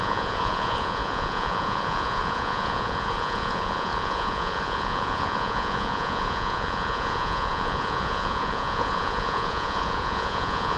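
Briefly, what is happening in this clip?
Steady, even rush of river water pouring over a small riffle right beside the kayak.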